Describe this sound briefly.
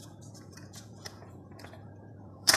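Kitchen utensils being handled: a glass jar, its lid and a metal spoon knocking and clinking on a counter.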